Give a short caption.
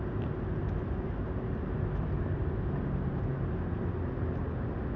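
Steady urban traffic noise from a multi-lane road: engines and tyres of passing cars and trucks, an even hum with no break.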